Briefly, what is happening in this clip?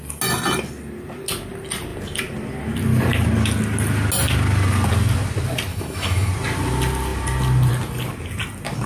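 Close-up eating sounds: chewing rice and soto betawi with wet mouth noises, broken by several sharp clinks of a metal spoon against a ceramic plate and a glass soup bowl.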